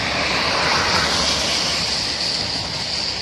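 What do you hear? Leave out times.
Thunderstorm wind blowing hard.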